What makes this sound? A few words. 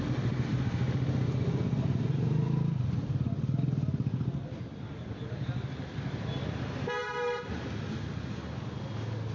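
street traffic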